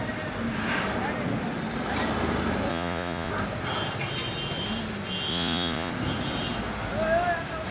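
Busy ferry-ghat bustle: a steady low engine rumble with people's voices calling out over it. Two short high-pitched beeps come in the middle, and a louder shout comes near the end.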